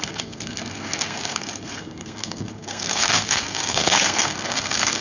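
Clear plastic packaging sleeve crinkling as hands handle it and press it flat, soft at first and louder from about halfway through, with a few sharp crackles.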